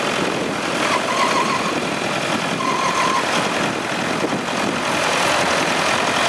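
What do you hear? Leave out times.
Leyland 154 tractor engine running steadily under load while pulling a mounted plough through wet soil.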